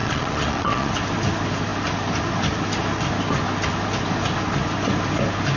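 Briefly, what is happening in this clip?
Wooden pestle pounding and stirring papaya salad in a terracotta mortar.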